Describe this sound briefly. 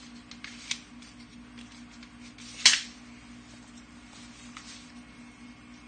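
Sharp clicks and snaps of an IWI X95 rifle being taken apart by hand: takedown pins pushed through the receiver and polymer handguard rail covers unclipped.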